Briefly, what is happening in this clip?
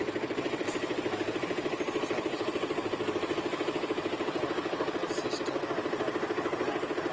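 Multi-head industrial embroidery machine running.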